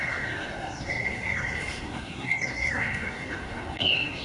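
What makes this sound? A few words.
bird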